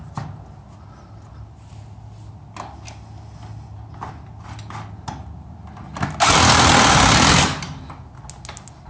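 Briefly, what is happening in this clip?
Cordless impact driver backing hex-head screws out of a garage door hinge.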